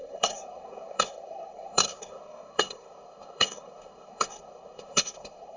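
Sharp metallic clinks repeating at a steady pace, about one every 0.8 seconds, as of metal being struck over and over, over a faint steady hiss.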